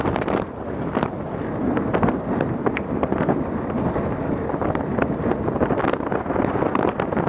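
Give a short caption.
Velomobile rolling along a country lane: steady wind buffeting on the microphone and rolling noise, broken by many irregular clicks and rattles.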